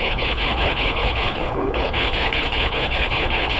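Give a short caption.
Spirit box sweeping the radio band.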